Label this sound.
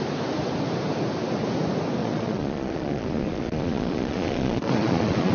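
surf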